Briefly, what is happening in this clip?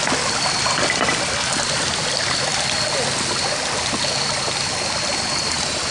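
Shallow creek water running and trickling over limestone ledges, a steady rush, with a few short clicks scattered through it.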